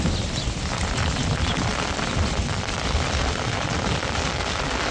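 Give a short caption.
Heavy rain falling steadily on surfaces, with scattered drop ticks and a low wind rumble underneath.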